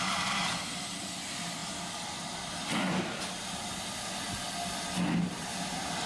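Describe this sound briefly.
Steam locomotive starting away.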